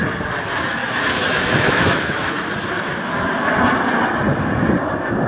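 Jet noise from a low-passing NF-5 aerobatic jet trailing display smoke overhead: a loud, steady rushing sound with no break.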